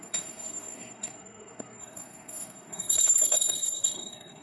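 Hand-held puja bell rung rapidly for about a second and a half, starting about three seconds in, as is done during aarti. A few faint clicks come before it.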